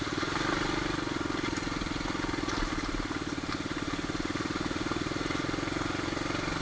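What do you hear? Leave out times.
Small dirt bike engine running at a nearly steady pitch, with a few faint clicks and rattles.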